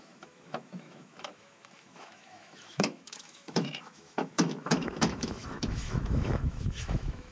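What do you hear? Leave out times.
Small scattered clicks and taps of screws and metal handle parts being handled and fitted inside a van door.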